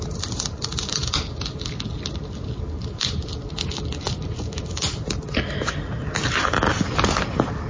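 Planner stickers being pressed down and peeled back off a planner page. Scattered light taps and clicks give way, in the last couple of seconds, to a faint crinkly peeling rustle.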